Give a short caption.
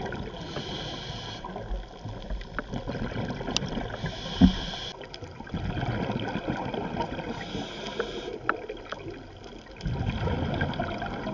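Scuba diver breathing through a regulator, heard underwater.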